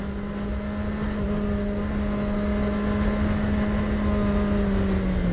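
Motorcycle engine running steadily at cruising speed, heard from on board the bike, with wind rumbling on the microphone. The engine note drops slightly in pitch near the end.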